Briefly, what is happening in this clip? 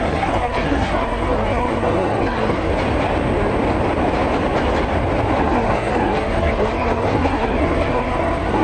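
New York City Subway L train pulling out along elevated steel track, its wheels and running gear rumbling steadily on the el structure.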